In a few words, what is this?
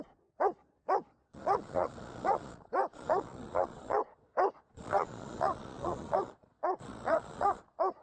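dog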